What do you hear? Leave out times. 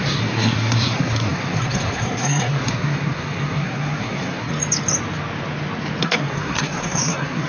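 Garden birds chirping.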